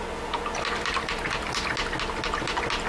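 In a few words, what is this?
clicks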